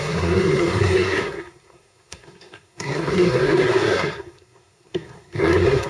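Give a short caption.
Immersion hand blender running in a plastic jug, blending cream, eggs, cheese and cornflour into a smooth cheesecake batter.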